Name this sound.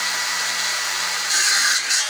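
table saw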